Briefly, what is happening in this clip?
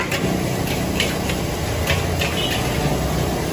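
Metal spatula knocking and scraping against a large steel wok while fried rice is stir-fried.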